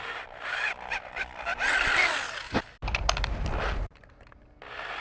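Drill cutting into a hole in the aluminium block of a Toyota 2GR-FE V6, enlarging it to take a thread-insert tap. The bit scrapes and cuts in several short runs with brief breaks, and near the end the drill's motor is heard spinning up.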